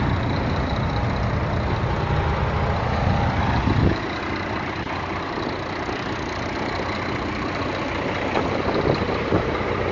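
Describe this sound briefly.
Scania 114 G 380 truck's 11-litre straight-six diesel idling steadily.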